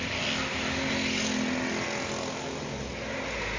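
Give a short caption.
Road traffic: motor vehicles driving past.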